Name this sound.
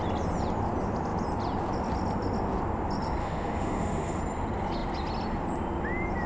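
birds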